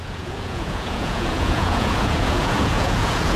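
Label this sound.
waterfall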